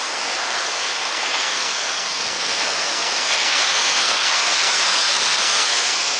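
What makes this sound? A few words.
ocean surf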